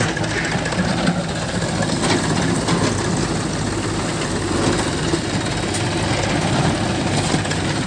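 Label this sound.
tractor engine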